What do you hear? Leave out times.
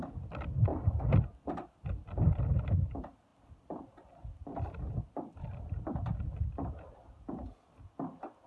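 Feet landing on wooden decking during jump lunges.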